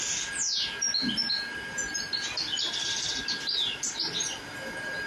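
A small songbird chirping and trilling in quick, high-pitched phrases, with short downward-sweeping notes and a fast trill near the middle. A faint steady high whine runs underneath.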